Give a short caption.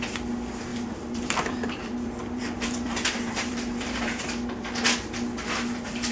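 Scattered plastic clicks and knocks from the toys of a baby's Rocking Entertainer activity centre being handled.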